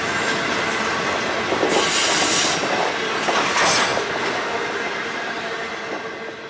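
Grain hopper wagons of a freight train rolling past on the rails, their wheels rumbling steadily, with two brief louder bursts of high wheel noise about one and a half and three and a half seconds in. The sound fades away as the last wagon goes by.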